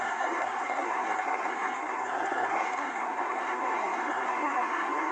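A steady rushing noise with a faint buzz of steady tones, from a television's soundtrack picked up off its speaker by a camcorder.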